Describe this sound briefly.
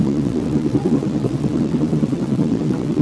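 Wheelchair wheels rolling and footsteps over wooden dock planks: a steady low rattle of many small knocks.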